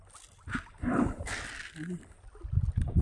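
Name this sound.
water splash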